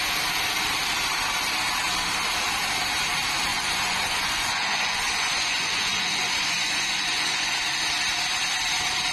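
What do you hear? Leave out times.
Sawmill saw running and cutting through a red meranti log, a steady, even machine noise that never lets up.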